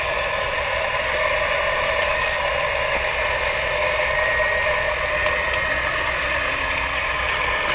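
Small electric motors and gearboxes of radio-controlled construction trucks running steadily.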